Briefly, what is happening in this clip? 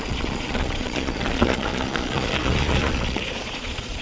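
Mountain bike riding down a trail, its tyres and frame rattling and crackling over the ground, with steady wind rumble on the microphone.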